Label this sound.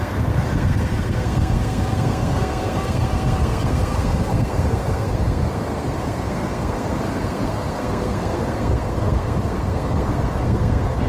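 wind, drone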